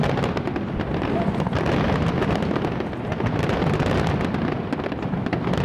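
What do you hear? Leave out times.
Aerial fireworks display going off: a dense string of quick bangs and crackles from bursting shells.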